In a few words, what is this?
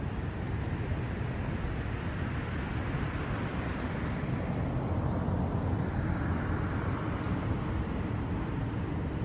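passing engine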